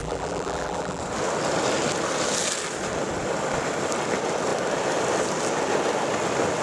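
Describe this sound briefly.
Longboard wheels rolling fast over asphalt, mixed with wind rushing over the microphone: a steady, rough rushing noise with no pauses.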